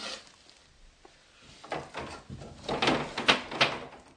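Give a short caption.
Irregular knocks, clicks and clinks of hand tools working on a plumbing fitting in an open wall cavity, broken by longer stretches of scraping and rustling handling noise.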